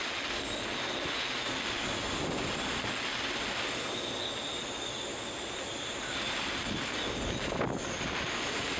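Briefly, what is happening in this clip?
Storm wind blowing in strong gusts that buffet the microphone, with heavy surf breaking against the harbour breakwater.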